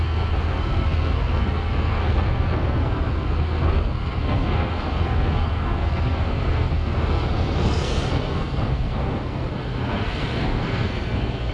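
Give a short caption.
Motorcycle riding along a wet road: steady engine rumble under wind rush and tyre hiss.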